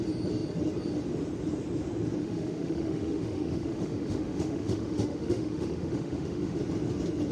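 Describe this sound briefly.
Electric commuter train (KRL) approaching and running along the platform.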